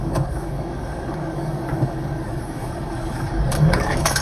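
Low, steady engine and road rumble heard inside a car's cabin as it drives slowly, with a few light clicks near the end.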